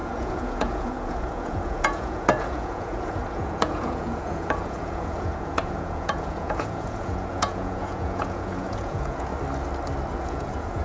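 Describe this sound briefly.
Pechay (bok choy) leaves and canned tuna sizzling in a non-stick pan while being stirred with a wooden spatula.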